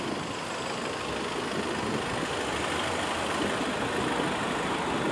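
Steady street traffic noise, with a motor vehicle's engine running and no single sharp event standing out.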